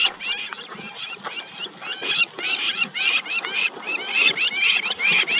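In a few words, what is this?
bird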